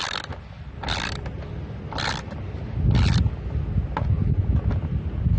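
Socket ratchet clicking in short bursts, about one a second, as it is swung back and forth to tighten a bolt on the air filter housing cover. After four bursts comes a single click about three and a half seconds in.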